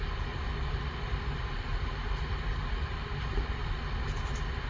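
Steady low background hum. A few faint light clicks near the end as rigid plastic card holders are handled.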